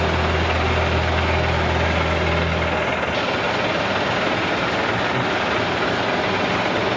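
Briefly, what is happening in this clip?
UD Trucks Quon tractor head's diesel engine idling, a steady low drone.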